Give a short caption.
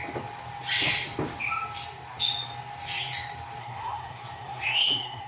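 Pet birds squawking and chirping in short, repeated calls over a steady electric hum, most likely a hand mixer running.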